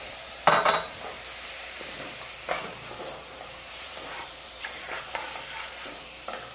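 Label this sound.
sizzling pot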